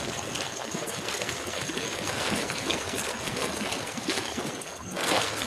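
River water rushing and splashing as a crowd of Nile crocodiles feed and jostle in the shallows, with a louder splash near the end.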